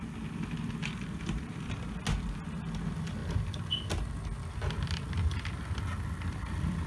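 OO gauge model diesel locomotive running along the track, its motor and wheels giving a steady low rumble that grows a little louder as it approaches, with a few sharp clicks from the wheels on the rails.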